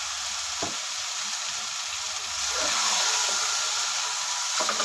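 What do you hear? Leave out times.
Minced meat and okra sizzling in a metal pot on the stove, a steady hiss.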